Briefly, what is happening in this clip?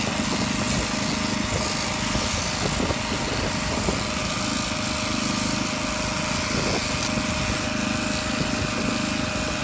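Electric shearing handpiece running steadily with a fast buzz as its cutters work through llama fleece.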